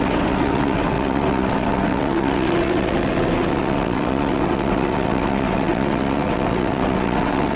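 Loud, steady running of a John Deere L100 riding lawn tractor's 17-horsepower OHV engine while the tractor is driven across the grass.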